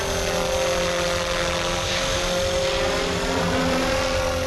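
Blade Fusion 360 Smart RC helicopter in flight: its brushless electric motor and spinning rotor blades make a steady whine that holds one pitch.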